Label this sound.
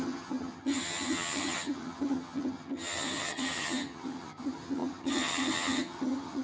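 gas demand valve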